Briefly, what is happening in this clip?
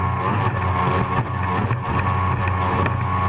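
Racing powerboat's engine running hard at high revs, heard on board over a rush of wind and water noise.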